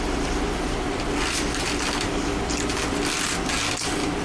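Close-miked eating: a fork picking food out of a foam takeout container, with mouth and chewing noises, over a steady low hum. A sharp click about four seconds in.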